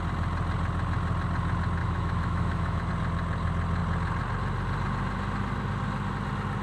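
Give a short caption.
Diesel engine of a 2001 Peterbilt 388 dump truck (10.3-litre) running just after start-up, mostly at idle, with its engine speed shifting up and down several times.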